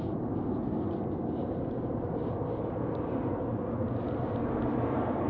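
Airbus A310 twin-engine jet airliner on approach, its engine noise heard from the ground as a steady low drone.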